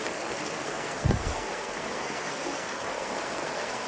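Steady rush of river water running over a shallow riffle, with a brief low thump about a second in.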